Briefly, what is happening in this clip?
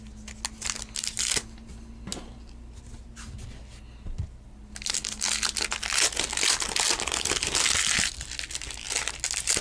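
Donruss football card pack wrappers being torn open and crinkled by hand, with the cards inside handled.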